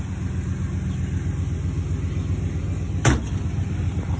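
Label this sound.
car engine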